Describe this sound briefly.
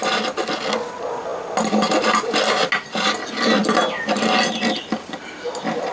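Metal clicks, clinks and scraping from a steel multitool with a fitted adjustable wrench being handled and unfolded, its parts knocking together and against a wooden tabletop. The clicks come irregularly, several of them sharp and loud.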